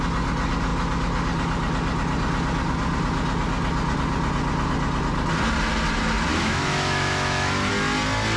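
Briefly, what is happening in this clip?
A 700-horsepower drag-racing pickup's engine heard from inside the cab, running loud through a test pass.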